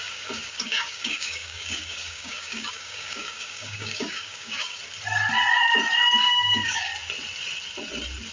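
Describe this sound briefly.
A metal spatula scrapes and stirs onions and ginger-garlic paste frying in a kadhai, in quick repeated strokes over a faint sizzle.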